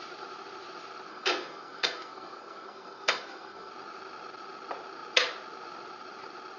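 Sharp wooden clacks of fast chess play: pieces set down on a wooden board and the chess clock pressed. There are four loud clacks, the first two close together, and a fainter one just before the last, over a steady faint hum.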